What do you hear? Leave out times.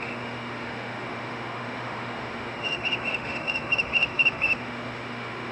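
Osprey calling.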